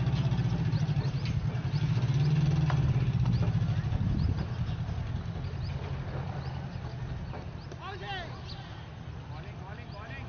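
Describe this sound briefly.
Voices of cricketers calling and shouting across an open ground in several short spells, over a steady low rumble.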